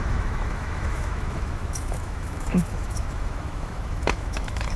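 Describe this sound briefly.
Keys jingling in a few short bouts.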